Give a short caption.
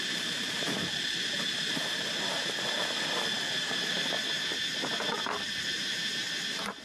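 Rustling and scattered knocks and clicks of a backpack and hollow blue plastic pipe pieces being handled and laid on a foam mat, over a steady high insect drone and the hiss of a stream.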